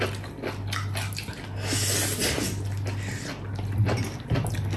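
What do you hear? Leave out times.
A person eating a meal of rice with saucy pork trotter pickle close to the microphone: irregular wet chewing and slurping sounds. A steady low hum runs underneath.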